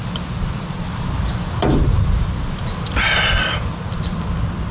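Aluminium can set down on a glass tabletop with one sharp knock about two seconds in, after a sip. A brief high-pitched tone follows about a second later over a steady low rumble.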